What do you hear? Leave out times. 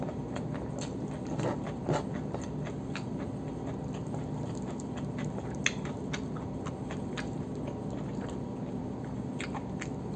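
Close-miked chewing of hand-fed mouthfuls of rice and pecel (vegetables in peanut sauce), with scattered short wet clicks and small crunches. A faint steady hum runs underneath.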